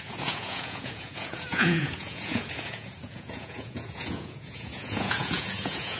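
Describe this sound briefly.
Packing material being handled.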